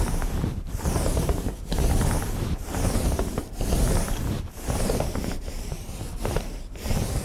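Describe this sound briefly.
Small foam roller being worked up and down over a wooden board, spreading a thin coat of epoxy in a steady run of rubbing strokes.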